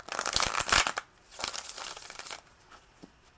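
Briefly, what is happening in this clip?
Tarot cards being shuffled by hand.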